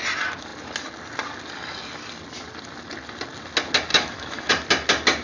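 Pot of basmati rice boiling with a steady bubbling hiss. About three and a half seconds in, a metal spoon stirring the rice clinks sharply against the stainless steel pot: three quick knocks, then four more just after.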